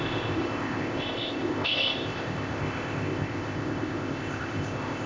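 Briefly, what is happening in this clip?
Diesel locomotive engine running as it shunts a passenger train slowly forward, over a steady traffic-like rumble.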